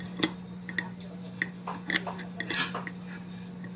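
Stainless kitchen scissors snipping through a grilled eel held with metal tongs, giving a series of sharp, irregular metal clicks and taps against the ceramic platter.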